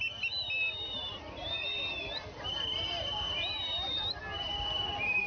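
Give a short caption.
Whistles blown again and again over crowd chatter.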